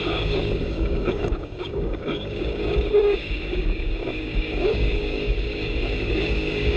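Jet ski engine running at speed with a steady drone, hull and water rushing underneath; the level dips briefly about two seconds in.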